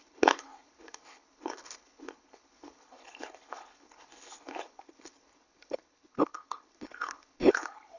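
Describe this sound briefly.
Slate pencil being bitten and chewed, a series of sharp, brittle crunches.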